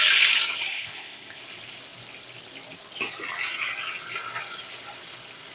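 Boiled new potatoes frying in hot mustard oil in a kadai: a loud sizzle that dies down over the first second or so to a steady, quieter sizzle, with a few crackles about three and four and a half seconds in.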